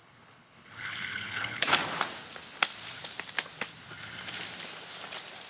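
Tree stump being torn loose and dragged across the ground by a steel cable, starting about half a second in: roots snapping and soil crackling and crunching, with several sharp cracks. A low engine drone from the pulling pickup truck runs underneath.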